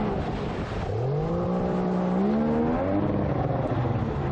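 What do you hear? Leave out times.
Mercury 50 outboard driving a water-jet nozzle, running hard with a RIB on the plane.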